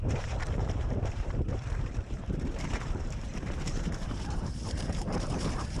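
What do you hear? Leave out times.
Wind buffeting the camera microphone as a mountain bike descends a rough dirt trail at speed, with the continuous rattle and clatter of the bike and tyres over the bumpy ground.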